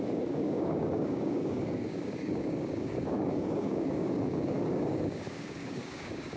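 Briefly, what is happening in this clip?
Rushing whitewater of a fast, rocky mountain river.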